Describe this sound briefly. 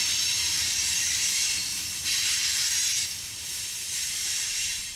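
Freight train cars, mostly covered hoppers, rolling past with a steady rumble and clatter of wheels on rail.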